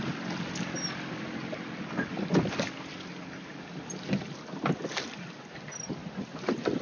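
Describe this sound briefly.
Oars splashing and knocking in the water of a rowed boat, irregular strokes over wind on the microphone.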